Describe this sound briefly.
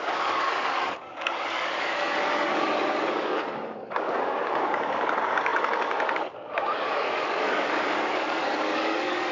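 Heng Long RC tank sound unit playing a diesel engine idle through its small speaker, with short bursts of small electric gear motors whirring.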